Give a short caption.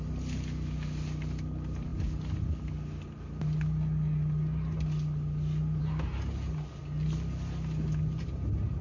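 Jeep Gladiator's engine crawling at low speed, heard from inside the cab: a steady low drone that swells and dips with the throttle, with scattered short knocks and rattles as the Jeep rolls over a rocky trail.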